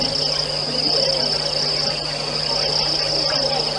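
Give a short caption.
Steady chorus of insects trilling, a continuous high-pitched buzz that swells and fades slowly, over a faint low hum.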